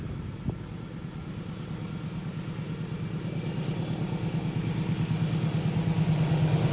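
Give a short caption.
Container freight train passing close by.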